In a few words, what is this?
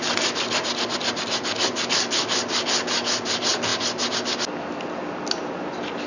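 sanding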